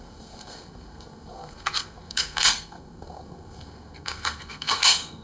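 Airsoft pistol snapping into and out of a CTM AAP01 nylon speed holster: sharp clicks of the holster's retention catching the gun. The clicks come in two clusters, about two seconds in and again about four and a half to five seconds in, with one loud snap in each.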